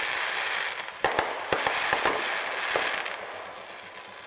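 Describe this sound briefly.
Aerial fireworks bursting in quick succession.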